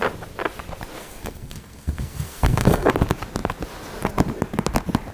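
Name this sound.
handling noise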